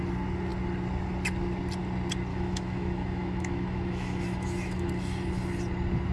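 A steady, loud engine drone with a constant low hum. Over it come several short, wet smacks and slurps from a person sucking octopus tentacles into his mouth.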